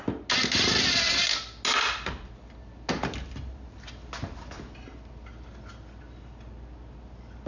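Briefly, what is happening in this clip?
Cordless impact wrench hammering in three bursts as it loosens the lawn mower's blade bolt.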